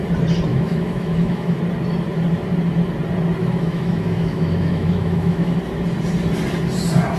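Steady low mechanical hum, unchanging throughout, with a brief scratchy noise near the end.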